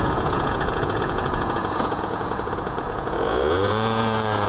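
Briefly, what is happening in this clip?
Derbi 50cc two-stroke motorcycle engine revving up through the gears, its pitch climbing and dropping at each shift.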